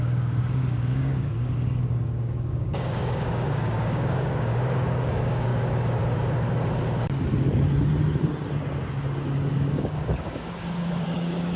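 Sea-Doo jet ski engine running hard across the water, a steady drone with water rushing and spraying under the hull. The engine note rises near the end as the rider opens the throttle.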